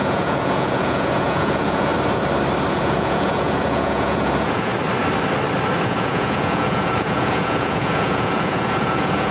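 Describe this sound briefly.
Cessna 172N Skyhawk's four-cylinder Lycoming engine and propeller running steadily in cruise, heard inside the cabin as a dense, even noise with faint steady tones.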